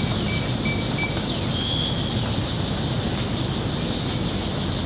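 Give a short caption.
Rainforest insect chorus: a steady, high-pitched drone of calling insects, with scattered short chirps over it.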